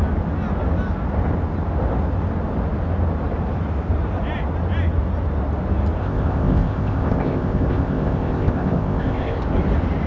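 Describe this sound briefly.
Soccer pitch ambience: players' distant shouts and calls over a steady low rumble, with scattered short high calls.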